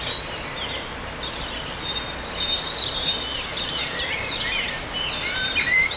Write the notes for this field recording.
I woke up in the morning, opened the window and recorded birds chorus.